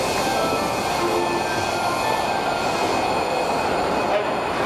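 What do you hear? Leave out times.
Keisei 3700-series electric train with a Toyo GTO-VVVF inverter starting to pull away: steady rumble while it stands.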